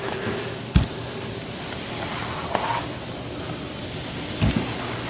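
Kitten playing on a tile kitchen floor: steady low room hiss with a sharp knock about a second in and a duller thump near five seconds.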